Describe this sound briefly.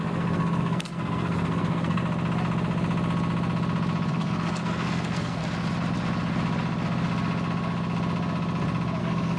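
An engine running steadily with an even low hum, probably driving the hoist that lifts fish crates off the boat, with a few sharp knocks along the way.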